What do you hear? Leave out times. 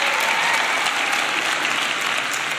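Audience applauding.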